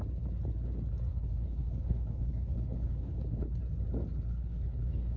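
Truck driving along a dirt track: a loud, steady low rumble of engine and road noise, with a few faint knocks over it.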